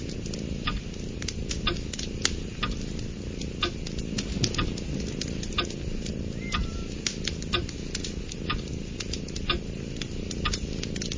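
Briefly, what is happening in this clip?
A sheet of origami paper rustling and crackling as it is folded and creased by hand: many small crisp clicks over a steady low background noise.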